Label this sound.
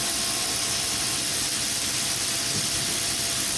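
milling machine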